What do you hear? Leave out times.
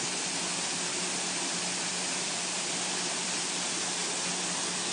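Waterfall pouring into a pool: a steady rushing hiss of falling water.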